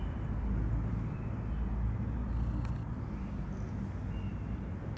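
Outdoor background: a steady low rumble with a few faint short chirps and two sharp clicks, one about halfway through and one near the end.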